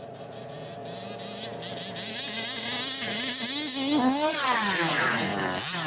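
Small two-stroke petrol engine of a large-scale FG Baja RC buggy running, first at a steady pitch, then rising and falling repeatedly as it accelerates and backs off from about two and a half seconds in.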